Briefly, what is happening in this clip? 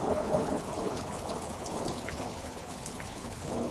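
Thunderstorm: steady rain hissing throughout, with rolling thunder.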